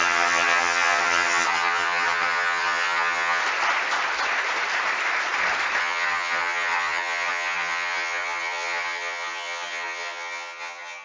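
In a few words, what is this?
audience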